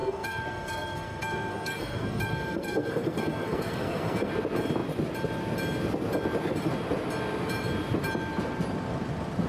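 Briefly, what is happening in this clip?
Classic mechanical bell of an AŽD 71 level-crossing signal ringing steadily in quick strikes, warning of an approaching train.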